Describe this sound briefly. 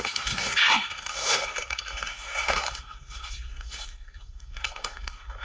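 Asian elephant feeding on vegetation.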